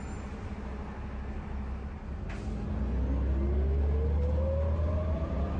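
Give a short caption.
A 2006 NABI 40-LFW transit bus heard from inside, its Cummins Westport C Gas Plus CNG engine and Allison B400R automatic transmission running as it drives, with a steady low rumble.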